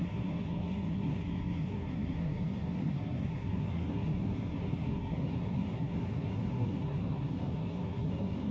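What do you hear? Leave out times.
Hitachi hydraulic excavator's diesel engine running steadily at close range, with an even low drone and no change in speed.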